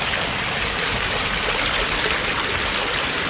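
Running water flowing steadily, a continuous even rush that cuts in abruptly just after the start.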